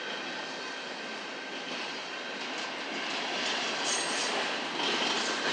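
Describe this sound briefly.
Freight train of empty intermodal well cars rolling past: steel wheels clattering over the rail joints, with the cars rattling and clanking and a thin steady high tone over it all.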